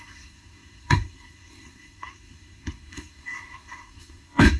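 Sharp plastic clicks and knocks as the Byrna HD air pistol's polymer frame and its small parts are handled and pressed together during reassembly. There are a few separate clicks: a clear one about a second in, fainter ticks in the middle, and the loudest near the end.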